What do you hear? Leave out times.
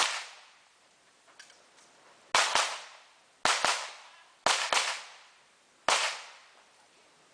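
Pistol shots, about thirty, fired mostly in quick pairs in several fast strings with short pauses between, each shot ringing briefly.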